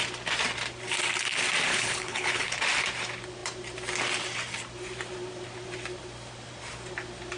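Plastic wrapping on a package of frozen pie crusts crinkling and rustling in several short bursts as it is handled, busiest in the first half, over a steady low hum.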